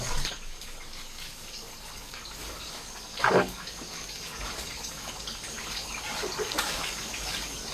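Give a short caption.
Chickens clucking on and off in the background, with scattered sharp knocks and clicks from a clay pot being handled on a wooden table and pruning shears cutting herb stems.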